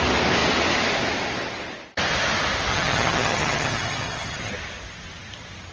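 Ocean surf washing on a beach, with wind buffeting the microphone in low rumbling gusts. The sound cuts off abruptly for an instant about one and a half seconds in, then resumes.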